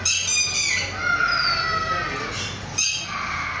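A bird calling loudly from a tree: a string of harsh, pitched calls one after another, some held for about a second and sliding down in pitch.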